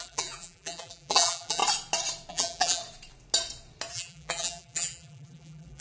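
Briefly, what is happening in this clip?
Metal spoon scraping and tapping against a stainless-steel bowl, emptying out curd-coated soya chunks.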